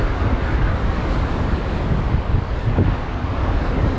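Water rushing out of a spillway and churning into whitewater: a steady rushing, with wind buffeting the microphone.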